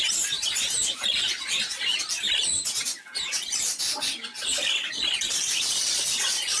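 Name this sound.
budgerigar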